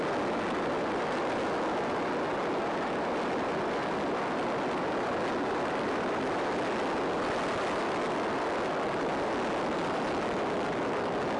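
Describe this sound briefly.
Racing motorcycle engine running hard at speed, heard from an onboard camera, with heavy wind rush over the microphone; loud and steady throughout.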